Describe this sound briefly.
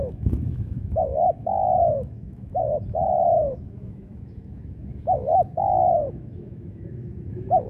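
Spotted dove (tekukur) cooing steadily: a long run of loud coos in twos and threes, each note falling slightly in pitch, with short pauses between phrases.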